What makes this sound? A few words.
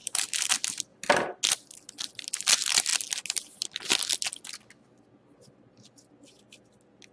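card pack wrapper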